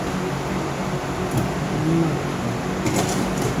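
Steady fan-like background hiss, with a faint low voice briefly about two seconds in and a few light handling clicks near the end.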